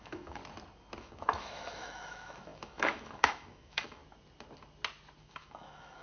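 A woman crying quietly: faint, irregular sobbing breaths and sniffs, with a few sharper catches of breath about halfway through.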